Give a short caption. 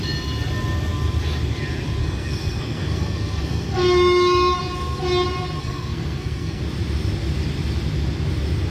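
A diesel-electric train at a station.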